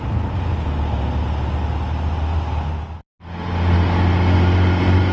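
Classic Ferrari coupe's engine running steadily at low revs as the car rolls slowly, with a slight rise in revs just after the start. The sound drops out briefly about two thirds in, then an engine is heard again, louder and steady.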